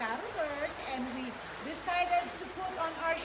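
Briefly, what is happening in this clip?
A woman talking over the steady splashing of an indoor fountain.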